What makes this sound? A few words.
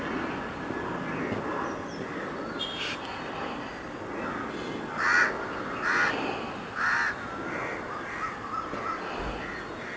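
crow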